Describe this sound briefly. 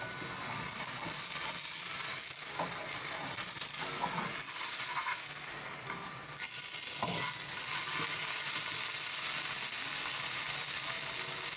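Rice-flour crepe (patishapta pitha) sizzling in a hot nonstick frying pan, with a few short scrapes of a spatula as it is turned over.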